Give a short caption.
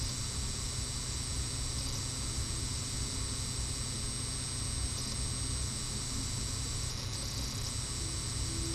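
Steady background hiss with a low hum and a faint high-pitched whine; no distinct sound event.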